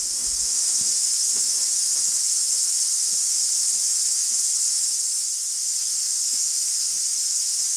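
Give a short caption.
Steady, high-pitched buzzing chorus of cicadas in the bush, unbroken throughout.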